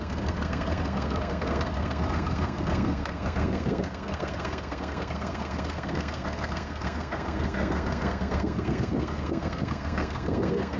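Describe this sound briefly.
Engine of a 1978 RAM AC Cobra continuation car idling steadily, heard from the open cockpit.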